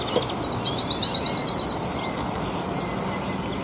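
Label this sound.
bird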